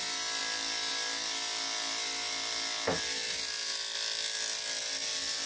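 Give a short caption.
Corded electric dog clippers running steadily as they are worked through a dog's coat, a constant motor hum with a high hiss.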